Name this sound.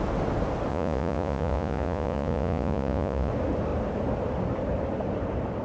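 ocean surf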